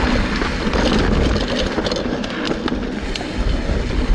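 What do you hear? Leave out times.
Mountain bike riding fast down a dry dirt singletrack: a steady rush of tyre and wind noise with a deep rumble, and scattered clicks and rattles from the bike.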